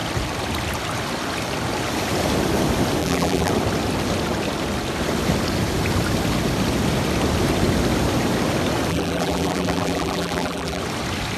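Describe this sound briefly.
Lake waves washing in over a stony shore and running back among the rocks.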